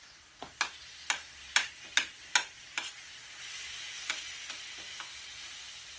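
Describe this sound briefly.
Ground turkey sizzling in a frying pan over a gas flame while it is stirred.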